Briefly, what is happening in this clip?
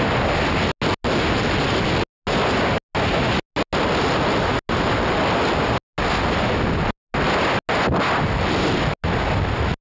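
Freefall wind blasting the camera microphone during a tandem skydive: a loud, steady rush of noise.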